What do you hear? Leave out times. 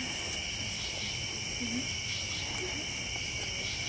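Night-time chorus of crickets and other insects: a steady, high-pitched drone in several overlapping pitches.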